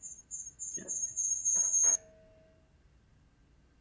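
High-pitched audio feedback whine on a video-conference call, pulsing at first and then held steady, with brief fragments of a voice; it cuts off suddenly a little over two seconds in. Such feedback is typical of several unmuted participants' microphones and speakers in the same room.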